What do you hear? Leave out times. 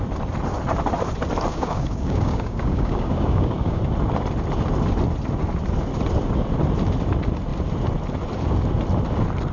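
Mountain bike descending a rough dirt and rocky trail, heard from a helmet-mounted camera: a steady rush of tyres over dirt and stones, with frequent clicks and knocks as the bike rattles over bumps, under wind buffeting the microphone.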